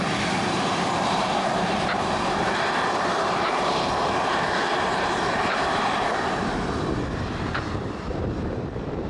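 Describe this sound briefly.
Boeing 737-300's CFM56 turbofan engines at taxi power as the jet rolls past: a steady jet rumble with a high fan whine.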